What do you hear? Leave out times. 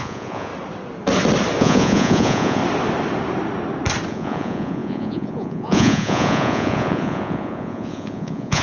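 Aerial firework shells bursting overhead in quick succession: sharp bangs with fast strings of pops between them.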